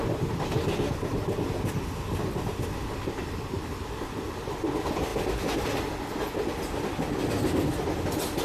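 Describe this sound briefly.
Indian Railways passenger coach running at speed, heard close beside the coach: a steady rumble and clatter of wheels on the rails, with several brief louder bursts of noise.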